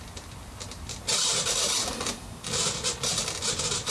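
Scratchy rubbing with light clicks from the sticks of a Futaba T16SZ radio transmitter being worked back and forth, starting about a second in.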